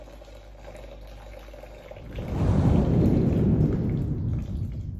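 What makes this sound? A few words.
knife in bowl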